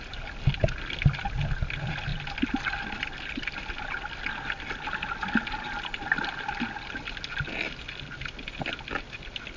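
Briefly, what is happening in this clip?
Underwater ambience picked up by a camera in a waterproof housing: a steady muffled water hiss with many scattered sharp clicks and crackles, and occasional low thumps of movement.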